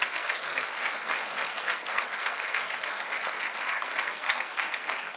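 Audience applauding, starting suddenly at the end of an award announcement and going on steadily.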